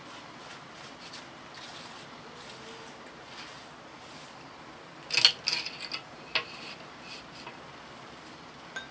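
Hand tools worked against a brick wall: a metal straightedge and paintbrush rubbing and tapping on the bricks while white lines are painted along the mortar joints. A short cluster of sharp clicks comes about five seconds in, with single clicks later.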